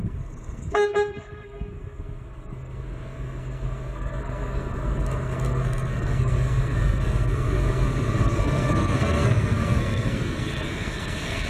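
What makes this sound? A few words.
freight train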